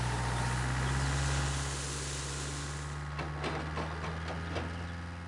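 Tractor engine idling steadily, with a scatter of small clicks and knocks a little past the middle as the gravel load and tipping trailer settle. It fades out at the end.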